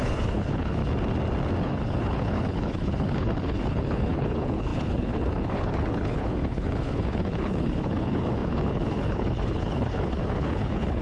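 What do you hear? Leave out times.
UH-60 Black Hawk helicopter in flight, heard from inside the cabin: a steady, loud rumble and rush of rotor and engine noise, with a faint high whine that comes and goes.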